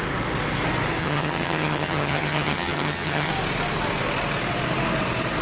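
Vehicle engines running steadily, a low hum under general street traffic noise.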